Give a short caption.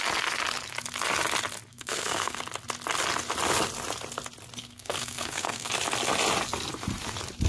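Hands scrunching and crunching a pile of vacuumed-up dust, lint, confetti and little gems.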